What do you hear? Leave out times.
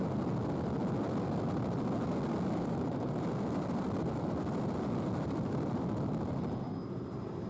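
Helicopter cabin noise heard from inside in flight: a steady, loud drone of engine and rotor.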